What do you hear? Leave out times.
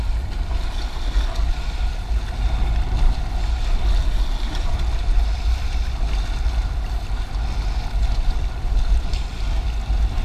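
Water rushing and splashing along the hulls of an A-Class catamaran under sail, with wind buffeting the microphone as a steady low rumble.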